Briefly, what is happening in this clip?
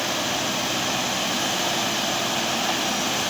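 JCB backhoe loader's diesel engine running steadily under load as the backhoe digs, with scattered knocks and clanks.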